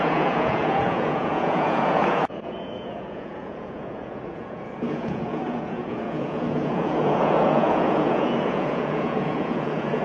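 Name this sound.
crowd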